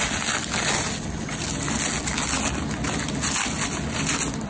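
Soft rustling and crinkling from handling nail-art supplies, with a few light clicks and ticks, the clearest about three and a half seconds in.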